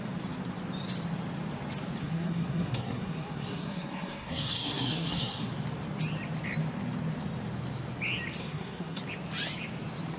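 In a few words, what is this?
owl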